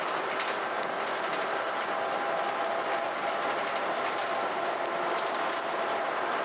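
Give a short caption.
Cabin noise of an Isuzu Gala highway coach under way: a steady rumble and hiss with a faint steady hum and scattered light clicks and rattles.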